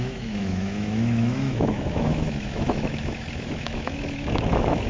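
Auverland 4x4 trial vehicle's engine running at low revs, its pitch rising and falling as it crawls down a steep dirt bank. From about two seconds in, irregular knocks and crunches of the tyres and chassis over rocks and loose dirt join the engine, thickest near the end.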